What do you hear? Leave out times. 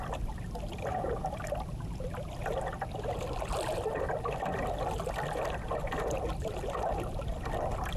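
Water lapping and trickling against the hull of a small outrigger canoe, a patter of small splashes.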